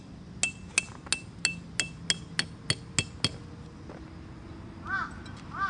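A tent peg being hammered into the ground: about a dozen sharp, ringing metallic strikes, roughly three a second, that stop about three and a half seconds in. Near the end a bird calls twice.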